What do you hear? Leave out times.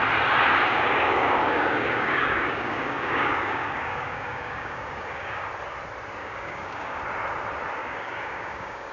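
Airbus A320's jet engines at takeoff power during the takeoff roll: loud and steady as the aircraft passes close by.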